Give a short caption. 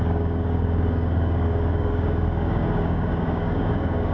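Cessna 150's four-cylinder Continental O-200 engine and propeller running at full takeoff power, a steady drone heard from inside the cabin during the takeoff roll.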